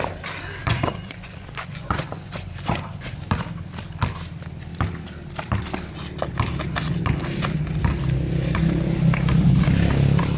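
A basketball being dribbled on a concrete court, bouncing in an even rhythm of about three bounces every two seconds. Under it a low hum grows louder over the last few seconds.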